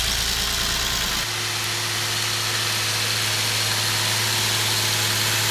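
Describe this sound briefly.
Massey Ferguson 399's six-cylinder Perkins diesel running steadily under load as the tractor pulls a two-furrow plough. The engine note jumps abruptly to a new pitch a few times.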